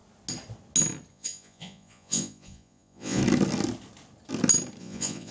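Two Beyblade spinning tops with metal wheels clashing repeatedly in a plastic stadium: sharp, ringing metallic clinks every half second or so, with a rougher stretch of scraping contact about halfway through.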